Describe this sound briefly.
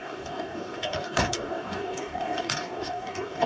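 Scattered sharp clicks and light knocks of a car stereo's sheet-metal casing being handled and fitted back together, over a steady faint hum.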